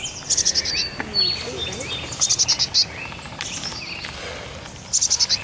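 Fledgling black-capped chickadee calling: three short bursts of rapid high-pitched notes, a couple of seconds apart.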